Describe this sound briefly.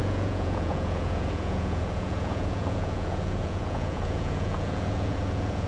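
Off-road buggy (side-by-side UTV) engine running during a ride, with a steady low drone and rushing noise on an action-camera microphone.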